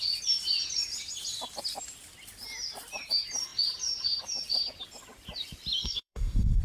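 Chickens clucking softly with short, low clucks while foraging, under a continuous chorus of small songbirds chirping and trilling high above. Near the end the sound cuts off sharply, and a loud low rumble follows.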